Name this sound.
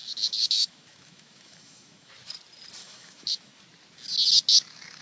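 locust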